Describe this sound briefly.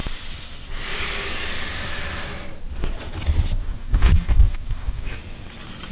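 Foam packaging inserts and a cardboard box being handled.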